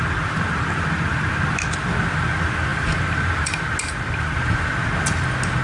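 Bamboo chopsticks tapping and clicking against a ceramic plate, a few sharp clicks with the loudest about one and a half seconds in and a pair near three and a half seconds in, over a steady background hum.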